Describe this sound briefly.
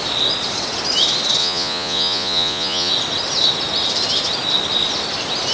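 Birds chirping in a forest ambience.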